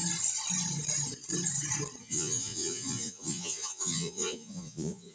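Close-up eating sounds of someone chewing stewed chicken feet by hand, with a few sharp clicks and light clinks scattered through.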